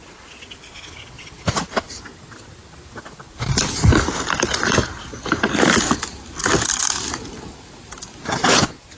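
A plastic seed bag crinkling and rustling as it is handled, in several crackly bursts over about four seconds, with one more short burst near the end.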